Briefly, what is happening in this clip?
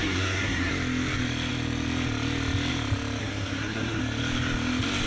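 ATV engine running under throttle, its note rising and falling as the speed changes, over a steady hiss from the tyres through snow and slush.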